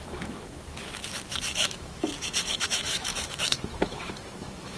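Soft-bristled scrub brush scrubbing the valve from a boat engine's anti-siphon vented loop clean with soap and water, in two spells of quick strokes.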